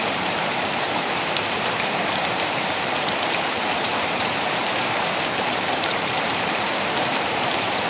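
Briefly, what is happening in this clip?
Steady rain falling: an even, unchanging hiss with faint scattered drop ticks.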